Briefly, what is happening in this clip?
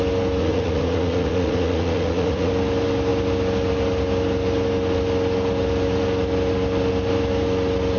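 Robin HR200 light aircraft's piston engine and propeller droning steadily at climb power, heard from inside the cockpit.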